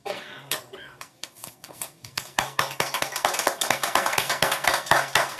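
Hands clapping in a steady quick beat, about five claps a second, starting about two seconds in. Before it, a cough and a few scattered claps.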